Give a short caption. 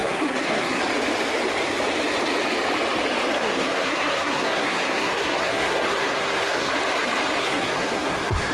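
A shallow, mostly unfrozen river running over rocks: a steady rush of flowing water.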